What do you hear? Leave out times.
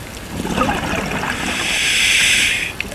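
A scuba diver's breathing through a regulator.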